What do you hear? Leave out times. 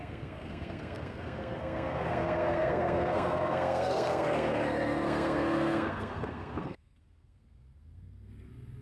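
Supercharged V8 of a 2004 Ford F-150 SVT Lightning making a drag-strip pass at full throttle, heard from trackside. The engine noise holds steady for a long while.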